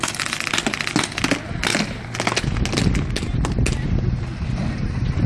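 Paintball markers firing: quick runs of sharp pops, several shots in a row, through the first four seconds or so. A low rumble rises underneath from about halfway in.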